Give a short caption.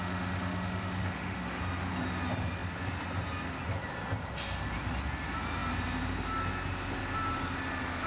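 Heavy diesel construction machine running steadily under load.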